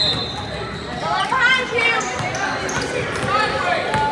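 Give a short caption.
Sounds of a youth basketball game in an echoing gym: the ball bouncing on the hardwood floor and spectators' voices and shouts.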